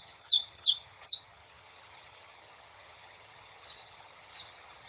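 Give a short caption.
Saffron finch singing.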